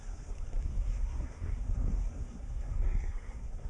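Steady low rumble with a faint hum underneath, with no distinct sound from the fine wire being threaded.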